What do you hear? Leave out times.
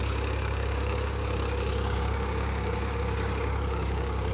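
Powertrac Euro 50 tractor's three-cylinder diesel engine running steadily under load, driving a rotavator that is tilling dry soil.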